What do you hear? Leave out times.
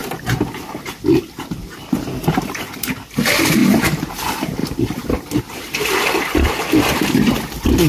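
Pigs grunting in short, irregular calls.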